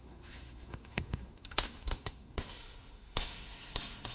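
Light metallic clicks and clinks, about seven spread over a few seconds, as a Jeep 4.0L inline-six block is rolled over on an engine stand, parts inside the worn-out engine shifting as it turns.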